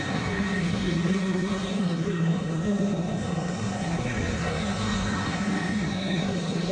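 Onboard sound of a two-stroke racing moped engine held at high revs, with wind rushing over the microphone. The revs sag for a couple of seconds in the middle as the bike leans through a corner, then climb again about four seconds in.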